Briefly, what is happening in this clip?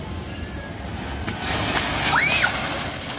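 Ground firework fountain hissing as it sprays sparks. The rushing hiss starts as the fuse catches and grows steadily louder.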